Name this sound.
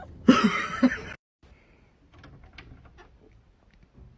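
cat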